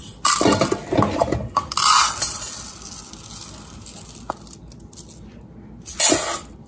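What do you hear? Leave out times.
Dry rice measured with a plastic measuring cup and poured into a rice cooker's inner pot: a few knocks and clatters.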